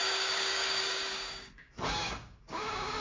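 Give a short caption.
Pneumatic drills drilling holes through aluminium aircraft sheet and brackets: a right-angle air drill and a pistol-grip air drill. A couple of short bursts come first.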